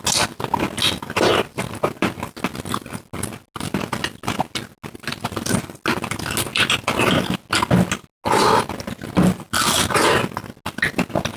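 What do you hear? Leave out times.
Two people eating moong dal khichdi with their hands, close to the microphone. Irregular chewing, lip-smacking and crunching mouth sounds go on throughout.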